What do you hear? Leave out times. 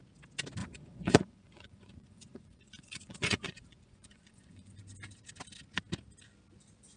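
Handling noise from desoldering work: scattered light clicks, taps and scrapes of a soldering iron, needle-nose pliers and a circuit board on its aluminium heatsink plate against a work mat.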